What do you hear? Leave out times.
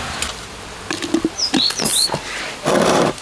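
A few light clicks and knocks.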